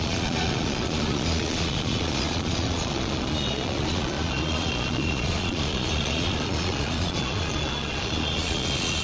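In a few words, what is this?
passenger train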